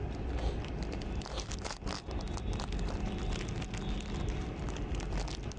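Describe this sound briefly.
A dog eating from a plate at close range: a continuous run of small crackling clicks over a low rumble.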